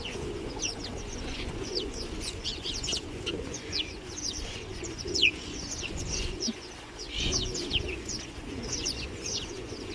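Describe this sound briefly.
A flock of house sparrows chirping constantly at close range, dozens of short overlapping chirps, with wings fluttering as birds land on and take off from the feeding hand.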